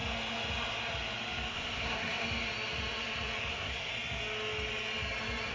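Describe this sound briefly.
Large protest crowd cheering and applauding.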